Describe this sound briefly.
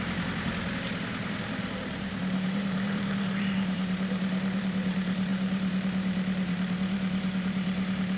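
A motor running with a steady droning hum that wavers slightly in pitch.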